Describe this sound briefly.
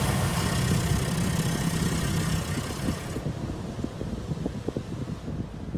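Automatic car wash machinery heard from inside the car: the spinning microfiber cloth brushes and water working over the body and windows.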